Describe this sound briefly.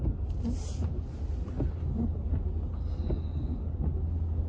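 Steady low engine rumble heard from inside a car cabin.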